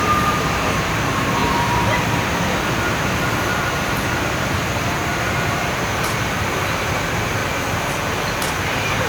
臺北市立兒童育樂中心, Taipei City - Aircraft flying through
Aircraft flying through, Dogs barking, Traffic Sound, People walking in the park
Please turn up the volume a little
Zoom H6, M/S
Zhongshan District, Taipei City, Taiwan, 17 February 2014, 20:28